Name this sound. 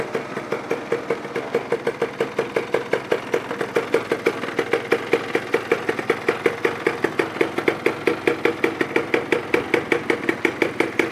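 scooter engine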